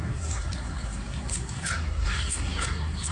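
A bird calling outdoors: a run of about five short calls, roughly two a second, in the second half, over a steady low background rumble.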